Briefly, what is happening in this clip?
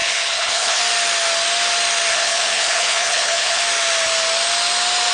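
Angle grinder grinding a steel knife blank: a steady motor whine that wavers slightly under a loud hiss of abrasive on steel.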